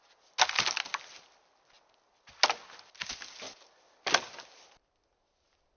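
Dry dead wooden poles thrown onto a woodpile, clattering against the other poles as they land, four times in a row.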